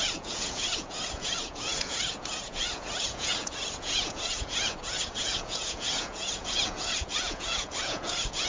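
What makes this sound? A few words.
wire saw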